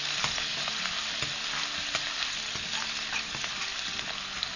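Chopped garlic and ginger sizzling in hot oil in a stainless steel kadai, stirred with a metal ladle. A steady hiss runs throughout, with scattered small pops and clicks of the ladle against the pan.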